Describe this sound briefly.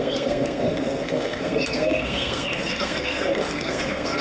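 Flat bristle brush stroking acrylic paint back and forth across a stretched canvas, a soft continuous brushing, with birds chirping in the background and a few rising chirps standing out.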